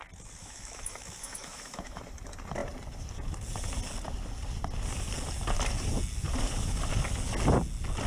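Santa Cruz Megatower mountain bike riding down dirt singletrack: tyres rolling over the trail with rattling and clicking from the bike, and wind rumbling on the camera's microphone, getting steadily louder as speed builds.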